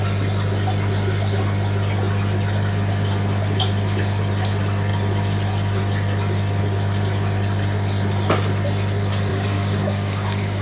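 An aquarium sump system running: a steady low hum from the pump, with water trickling and splashing through the sump.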